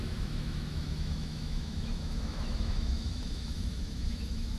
頭城鎮港口里, Yilan County - In the parking lot
Birdsong, Very hot weather, Traffic Sound
Toucheng Township, Yilan County, Taiwan